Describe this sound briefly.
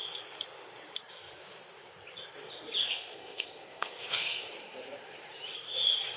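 Steady high-pitched insect drone, with scattered short high chirps and a few sharp clicks.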